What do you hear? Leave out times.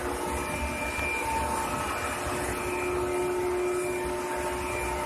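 Steady machinery noise of a carbon-steel induction heating and quenching line: a continuous hiss with a few faint steady tones.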